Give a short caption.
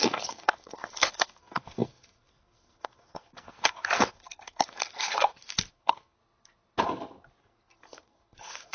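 Cardboard trading-card box packaging being torn open and handled by hand.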